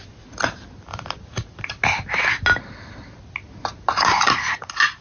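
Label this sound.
toys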